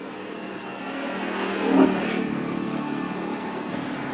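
A motor vehicle engine running close by, growing louder over the first two seconds and then holding steady, with a short thump about two seconds in.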